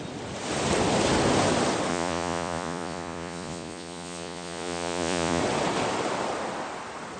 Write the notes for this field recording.
The waves of the eastern rocky beach of Niaqornat on a moderately windy day. Recorded with a Zoom Q3HD with Dead Kitten wind shield.